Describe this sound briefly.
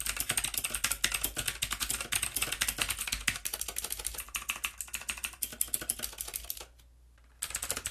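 Fast typing on clicky mechanical keyboards: dense runs of sharp key clicks, played as back-to-back runs with three short pauses between them. The runs go from Cherry MX Blue switches on a Thermaltake MEKA Pro, to Razer Green switches on a Razer BlackWidow X Chroma, to a third board, ending on a keyboard with generic Cherry-clone blue switches.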